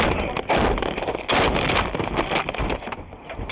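Car crash heard from inside the car: a loud impact at the start and two more heavy crashes about a half and one and a half seconds in, followed by a run of smaller knocks and rattles that thins out.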